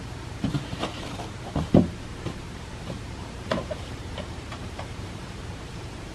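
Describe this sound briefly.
Scattered light taps and scratches at uneven spacing.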